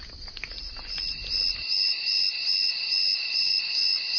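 Night insects chirring: a high, rapidly pulsing trill over a lower steady tone, growing louder about two seconds in. Faint clicks are scattered through the first second.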